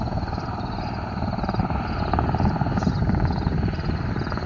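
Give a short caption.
U.S. Navy Seahawk helicopter approaching, its rotor and turbine noise growing steadily louder.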